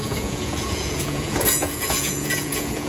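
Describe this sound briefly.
Class 170 Turbostar diesel multiple unit passing close by, its underfloor diesel engines running with a steady drone that grows louder as it arrives.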